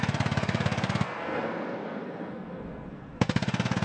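Avenger air defense system's .50-calibre M3P machine gun firing at a very rapid rate: one long burst of about a second and a half that echoes as it dies away, then a second burst starting near the end.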